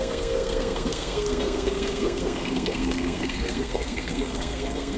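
Water pouring and trickling steadily into a garden pond, a continuous splashing wash.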